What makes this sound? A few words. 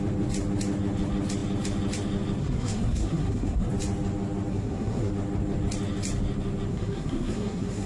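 scissors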